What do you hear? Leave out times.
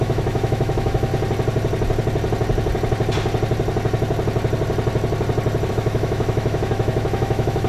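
Belt-driven Speedaire piston air compressor, freshly rebuilt with a new connecting rod and rings, running steadily as it pumps up its tank, with a fast even pulsing from the pump strokes.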